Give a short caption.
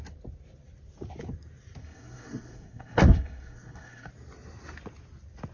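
Door handling on a 2017 Toyota Tacoma pickup.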